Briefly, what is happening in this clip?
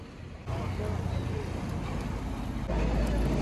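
Road traffic passing a roadside stall.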